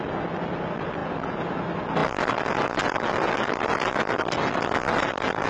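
Truck cab noise: engine and road noise running steadily. About two seconds in it turns suddenly into loud, rough rattling and jolting as the truck leaves the road and runs out of control across rough ground.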